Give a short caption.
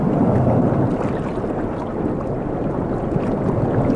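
Muffled water noise heard from underwater just below the surface: a steady low rush that swells and eases, with a few faint clicks.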